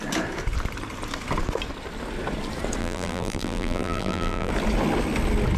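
Mountain bike riding fast down a dirt trail: a low rush of tyres on dirt and wind that grows louder as speed builds, with scattered clicks and rattles from the bike.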